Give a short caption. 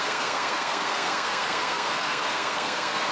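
Heavy downpour rain hissing steadily on the platform and tracks.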